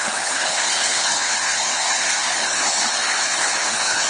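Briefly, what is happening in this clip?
Oxy-fuel brazing torch flame hissing steadily while it heats the ground-out crack in a cast-iron plate and melts brazing rod into it.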